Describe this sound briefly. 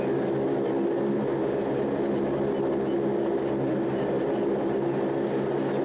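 Saab 340's General Electric CT7 turboprop engines and propellers running steadily, heard inside the cabin beside the engine: a loud, even drone carrying several steady propeller tones.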